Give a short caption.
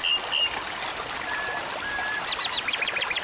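Forest stream running with a steady rush of water, with birds calling over it.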